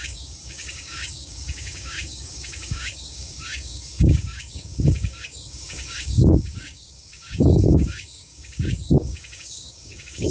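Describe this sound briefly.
Insects chirping.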